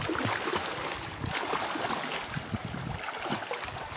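Water splashing and sloshing in irregular bursts as a swimmer kicks and paddles right beside the microphone in shallow sea water.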